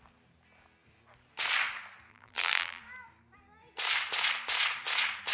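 Smith & Wesson M&P 15-22, a .22 LR semi-automatic rifle, fired eight times. Two shots come about a second apart, then six follow in quick succession, each a sharp crack that trails off briefly.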